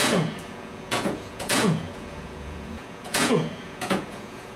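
Olidata desktop PC tower case being knocked and jolted while its stuck side panel is forced: about five sharp bangs with a short ring after each. The three loudest come a quarter second, about a second and a half, and about three and a third seconds in.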